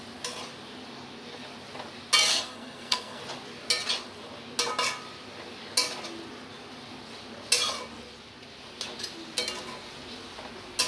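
Flat metal spatula stirring and scraping mashed banana flower and potatoes around a metal kadai, with irregular clinks of the spatula against the pan about once a second. Under them is a faint, steady sizzle of the mixture frying on a low flame.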